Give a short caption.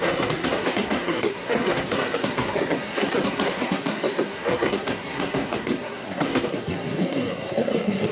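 A JR West 289-series limited express electric train, nine cars long, runs through the station past a level crossing.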